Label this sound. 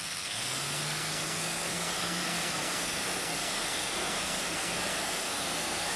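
tractor engine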